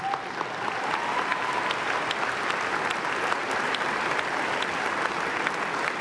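Large audience breaking into sustained applause, starting suddenly and holding steady, with one long rising cry or whistle rising over it near the start.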